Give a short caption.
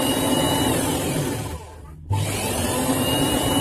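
Sewing machine stitching a seam in three runs: the motor whine rises as each run starts and falls away as it stops, with short pauses between them.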